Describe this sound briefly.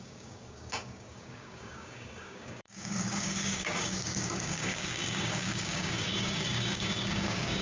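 Boiled eggs frying in oil and onion-chilli paste in a steel pan, sizzling as they are stirred with a spoon.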